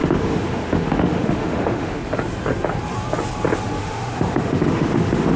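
Fireworks exploding in a rapid, irregular series of bangs, several a second.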